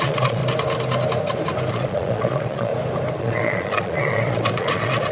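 Peeled garlic cloves being grated on a stainless steel box grater: a fast, even run of rasping strokes over a steady low hum.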